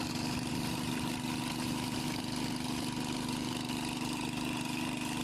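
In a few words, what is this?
water pump engine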